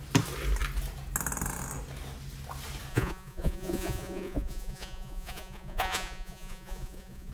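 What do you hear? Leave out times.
Handling noises of Play-Doh and a plastic cupcake mould worked in the hands: scattered light clicks and taps.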